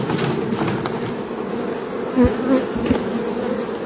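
Honeybees buzzing steadily around an opened hive, a low continuous hum, with one light tap about two and a half seconds in.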